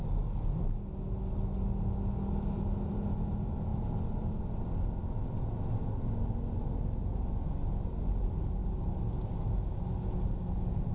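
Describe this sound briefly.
Fiat Stilo Abarth's 2.4-litre five-cylinder engine pulling at fairly steady revs, heard from inside the car.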